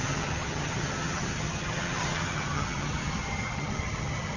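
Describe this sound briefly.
Isuzu NQR minibus's diesel engine running with tyre and road noise while the bus drives along, heard from inside the passenger cabin; the engine note shifts up and down in steps as it speeds up and slows.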